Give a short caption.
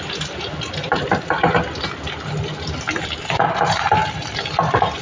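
Pieces of fried fish with onion and garlic sizzling steadily in oil in a nonstick wok, with scattered scraping knocks of a spatula stirring them.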